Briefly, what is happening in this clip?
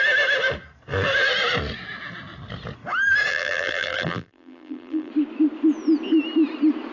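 A run of farm animal calls, one kind after another.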